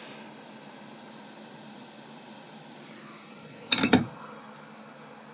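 Hot-air rework station blowing with a steady airy hiss that eases off in the first half-second. About four seconds in there is one brief, loud clatter.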